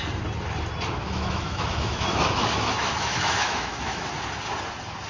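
Diesel engines of JCB backhoe loaders running steadily. About two seconds in comes a long crashing, rattling noise as the building's concrete front beam and steel scaffold frame collapse, dying down near the end.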